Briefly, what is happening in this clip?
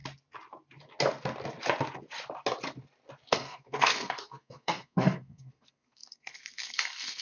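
Plastic wrapping crinkling and tearing as a shrink-wrapped hobby box of hockey cards is unwrapped and opened and its packs are handled.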